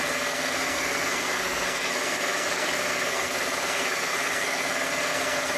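Electrically heated model steam engine running fast and steady, with a rapid, even beat, driving a small generator off its flywheel.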